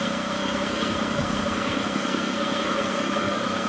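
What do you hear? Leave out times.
Motorcycle running at low speed, heard faintly as a steady hum with a few high whining tones.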